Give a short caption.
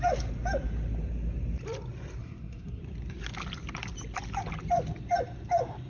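A dog yipping in short, sharp barks that drop in pitch: a few scattered ones.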